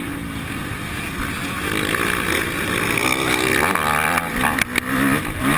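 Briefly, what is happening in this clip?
Motocross bike engine heard close up from an onboard camera, revving up and falling back again and again as the rider accelerates, shifts and slows for corners.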